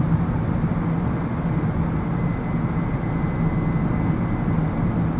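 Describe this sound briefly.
Car driving at motorway speed, heard from inside the cabin: a steady mix of engine and tyre noise with a low hum.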